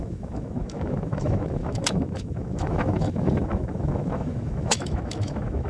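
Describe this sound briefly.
Wind buffeting the microphone as a steady low rumble, with scattered sharp clinks and cracks of the plastic and metal pieces of a model car being stepped on and crushed under high heels on wooden planks.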